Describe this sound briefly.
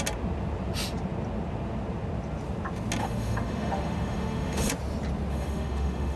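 Scania R 730's 16-litre V8 diesel running steadily under way, heard from inside the truck cab as a continuous low drone.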